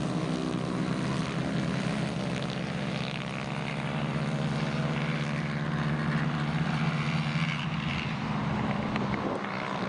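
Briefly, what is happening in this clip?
Several small racing kart engines buzzing continuously around the track, their pitch rising and falling as they accelerate and lift off, over a steady low drone.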